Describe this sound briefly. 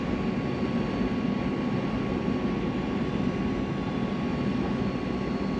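Steady cabin noise of a Boeing 737-800 jet airliner on final approach to landing: engine and airflow noise with a thin steady whine over it, heard from inside the passenger cabin.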